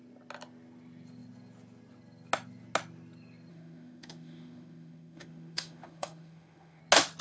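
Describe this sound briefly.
Scattered sharp clicks and taps of screws, screwdriver and plastic case parts as a laptop is unscrewed and taken apart, about a dozen in all.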